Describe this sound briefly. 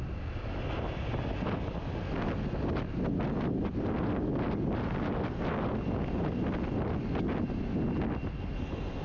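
Motorcycle engine running steadily at cruising speed, heard under wind rushing over the rider's camera microphone.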